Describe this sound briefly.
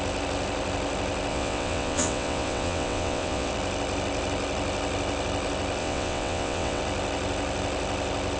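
Homemade axial-flux motor-generator with spinning magnet rotors running steadily under the load of charging a 12-volt battery: a constant mechanical hum made of several steady tones.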